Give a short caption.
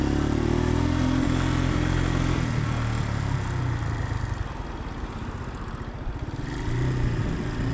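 Keeway CR152 single-cylinder motorcycle engine pulling away and accelerating through the gears.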